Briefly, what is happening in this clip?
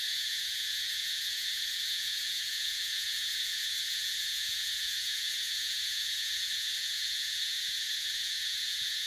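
Steady, high-pitched drone of a chorus of insects, unbroken throughout.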